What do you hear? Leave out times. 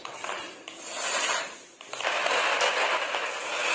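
Battery-powered stunt toy car running on a stone floor: irregular clatter and scraping from its plastic wheels.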